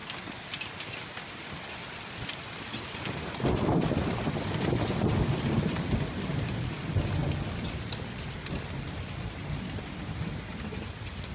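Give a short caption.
Hail falling hard on a wooden deck and a glass patio table: a dense patter of small ticks over a steady hiss.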